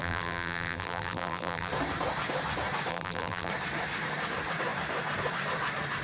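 A small hand tool scraping and rubbing along the cut slots of a plastic sewing template, over a steady din of workshop machines.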